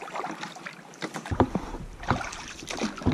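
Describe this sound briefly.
A single oar paddling an inflatable dinghy: irregular strokes of water splashing and dripping, with scattered knocks and clicks.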